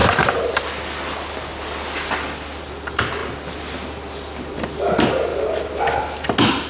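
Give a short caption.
Plastic push-in clips and the plastic engine splash shield being handled and pressed into place.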